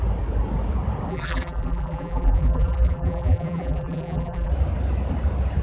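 A steady low outdoor rumble, with a short papery rustle about one and a half seconds in and a fainter one a second later, as the pages of a book are leafed through.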